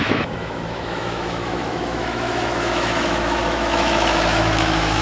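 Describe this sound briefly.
Twin-engine turboprop taxiing close by, its engines and propellers running with a loud high whine.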